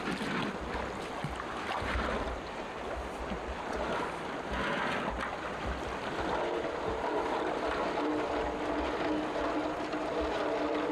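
River water rushing and splashing, with sharper splashes in the first half as a large metal basin is moved through the shallow current. A steady low hum joins about halfway through.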